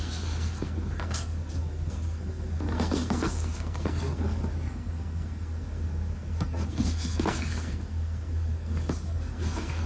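Cardboard product box being handled and turned over in the hands, its surfaces scraping and rubbing in several short bouts of rustling, over a steady low hum.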